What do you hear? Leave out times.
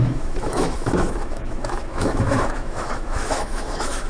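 A folding knife slitting the tape and scraping along the seams of a cardboard box, with irregular scraping and rubbing and a few sharp knocks as the box is handled and opened.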